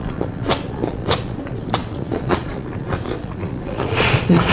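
A person chewing a mouthful of stir-fried vegetables, with faint, scattered crunches.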